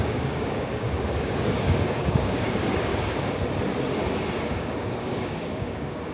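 Steady rush of city street traffic, with wind rumbling on the microphone, easing off slowly near the end.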